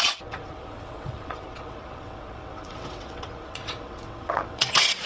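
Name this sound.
impact driver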